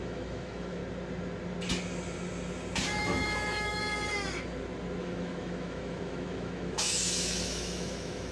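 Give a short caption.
M7 electric railcar running, a steady rumble and hum heard from inside its restroom.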